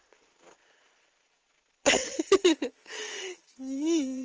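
A woman's voice: faint rustling, then about two seconds in a loud sudden vocal outburst and a breathy exhale. After that comes a long hum held on one pitch.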